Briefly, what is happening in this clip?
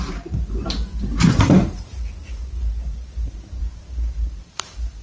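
Rustling and knocking as a baby monkey scrambles over a cardboard box on a wooden cabinet and climbs down.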